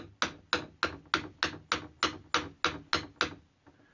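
A hammer tapping a soft copper jump ring flat on a metal block, with about a dozen light, even strikes at roughly three a second, each ringing briefly. It stops near the end.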